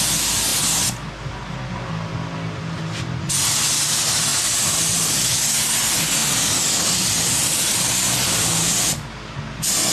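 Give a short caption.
Gravity-feed air spray gun spraying paint, likely a light tack coat, with a steady hiss of air and atomised paint.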